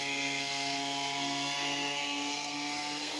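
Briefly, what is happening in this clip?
DeWalt benchtop thickness planer running with a steady motor whine.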